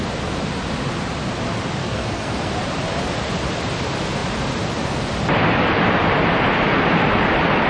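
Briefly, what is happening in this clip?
Rushing water of a waterfall cascading over rock, a steady roar.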